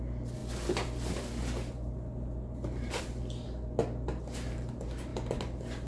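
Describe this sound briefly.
Someone moving about off-camera and handling things, making scattered short knocks and clicks over a steady low room hum.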